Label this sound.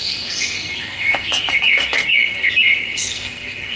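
bird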